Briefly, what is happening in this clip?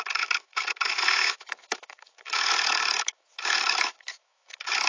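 A hand tool scraping along a debarked log post in repeated strokes.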